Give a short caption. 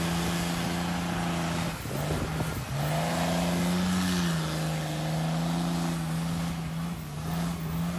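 Cummins turbo diesel in a mud truck running hard under heavy load as its giant tires churn through a deep mud pit.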